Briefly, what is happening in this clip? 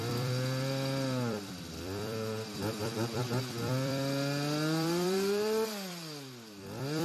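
Brand-new Stihl MS 210 chainsaw's 35 cc two-stroke engine running and being revved, its pitch climbing and dropping.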